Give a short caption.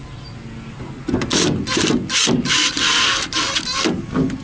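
Power drill boring into a screw hole in the awning's plastic bracket, in several short harsh bursts as the bit grinds through the plastic.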